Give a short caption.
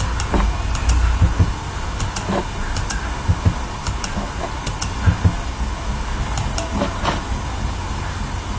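Scattered clicks of a computer mouse and keyboard, irregular and spread throughout, over a steady background hum.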